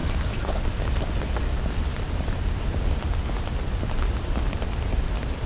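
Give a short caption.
Steady rain falling, with scattered drips.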